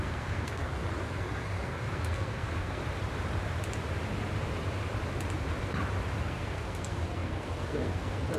Auf der driving range der Golfanlage.
Das Geräusch der Abschläge mit verschiedenen Schlägern. Im Hintergrund Gespräche einer älteren Dame mit ihrem Golflehrer. Windbewegungen auf dem offenen, abschüssigen Feld.
At the riving range of the golf course. The sounds of swings with different bats. In the distance an older woman talking with ther golf teacher. Wind movements on the steep, open field.
Clervaux, Luxembourg